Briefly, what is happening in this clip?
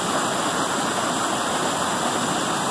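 Mountain stream rushing over rocks in a stretch of rapids.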